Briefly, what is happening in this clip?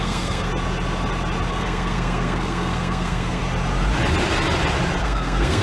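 1995 Corvette's LT1 V8 idling just after being started.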